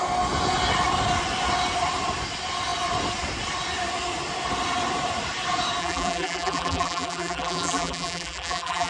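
GWR Hitachi Intercity Express Train passing at speed: a steady rush of wheels and air with a steady whine over it. A short sharp click comes about seven and a half seconds in.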